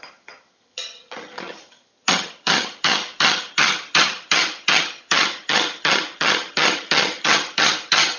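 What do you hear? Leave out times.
Hand hammer striking a sheet-metal strip on a workbench to shape the edge of a bodywork repair piece.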